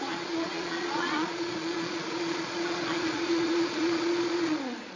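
A countertop blender runs steadily, puréeing red chile sauce, with a steady motor whine. Near the end the motor is switched off and the whine falls in pitch as the blades spin down.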